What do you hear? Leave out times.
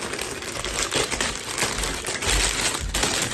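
Clear plastic packaging bag crinkling as it is worked open by hand, with a sharper crackle now and then.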